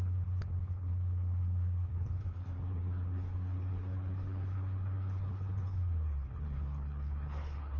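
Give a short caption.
Turbocharged Fiat Cinquecento engine and exhaust under way.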